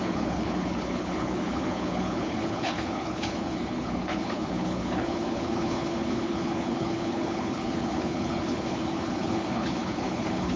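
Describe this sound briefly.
Diesel engines of several JCB 3DX backhoe loaders running steadily under load while their backhoes dig, with a few short sharp knocks scattered through.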